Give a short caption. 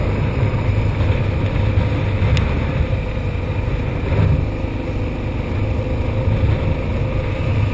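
Motorcycle engine running steadily while riding, heard from a camera mounted on the bike, with a rumble that rises and falls.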